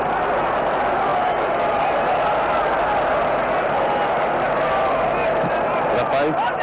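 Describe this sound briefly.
Large football stadium crowd making a steady, loud din of many voices, with held notes of supporters' chanting running through it.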